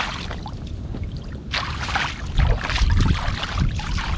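Shallow stream water splashing and sloshing as a wooden plate is dipped and rinsed in it, with louder splashes about two, two and a half and three seconds in.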